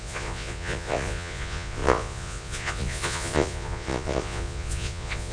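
Soft, scattered clicks and rustles close to the microphone as cards from a wildlife fact file binder are handled and searched through.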